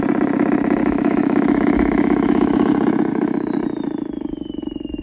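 LGB side-rod diesel model locomotive (ÖBB 2095) running on garden-railway track: a thin electric motor whine over a fast rhythmic clatter of wheels and rods. About three seconds in, the whine falls in pitch and the sound fades as the locomotive slows.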